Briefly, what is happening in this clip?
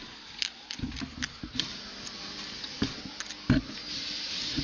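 Electric train passing close through a station: irregular knocks and clunks of its wheels over rail joints and points.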